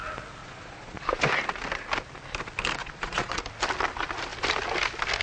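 Papers rustling and crackling as they are handled, a dense run of irregular sharp crackles starting about a second in.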